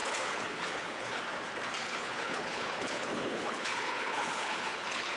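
Ice hockey play in an indoor rink: skates scraping the ice and scattered sharp clacks of sticks and puck over a steady arena hubbub.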